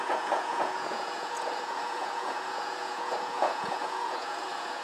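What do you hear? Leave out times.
Roomba robot vacuum running: a steady motor hum and whine with a few light knocks over it.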